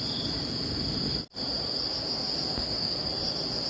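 Steady, faint chorus of insects chirring in a continuous high-pitched hum. The sound cuts out completely for a moment about one and a half seconds in.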